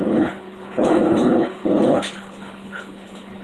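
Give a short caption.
Dog grunting as it scratches its back against a chair.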